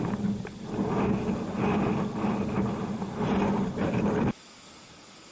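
Wind buffeting and road rumble on a bike-mounted camera's microphone while riding an e-bike, in uneven gusts. It cuts off abruptly about three-quarters of the way through, leaving a faint steady hiss.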